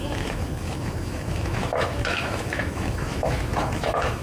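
Wooden rolling pin rolling out soft, oiled dough on a wooden board, with a few faint, soft knocks of the pin against the board in the second half.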